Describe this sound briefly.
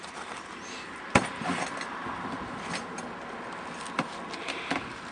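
Rescue tools being handled on a tarp over gravel, with a few sharp clicks and knocks.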